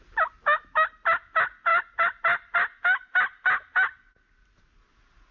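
A run of about thirteen hen turkey yelps, loud and evenly spaced at about three a second, each note breaking from a higher to a lower pitch, stopping near the middle.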